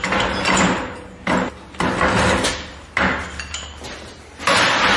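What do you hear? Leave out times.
Irregular metal clanks and knocks as a cast-iron Dana 60 steering knuckle and a steel ball joint removal tool are handled and shifted against a bench vise. There is no steady rhythm: a string of separate knocks, a few of them sharp.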